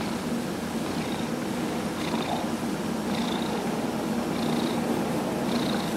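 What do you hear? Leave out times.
Domestic cat purring steadily while being massaged.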